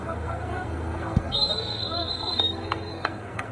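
Referee's whistle blown once, a single steady high blast of a little over a second, followed by a few sharp knocks.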